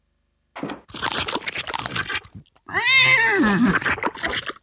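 Apples being crunched and chewed. About two and a half seconds in there is a short call that rises and then falls in pitch, a horse's whinny.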